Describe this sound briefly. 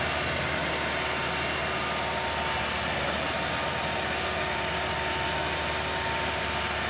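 Massey Ferguson 385 tractor's diesel engine running steadily under heavy load as it hauls a loaded trolley with its front wheels raised, a thin whine wavering slightly in pitch above the drone.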